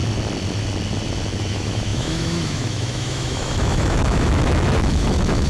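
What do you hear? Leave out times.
Electric motors and propellers of a camera drone running close to the microphone: a steady high whine that wavers slightly in pitch.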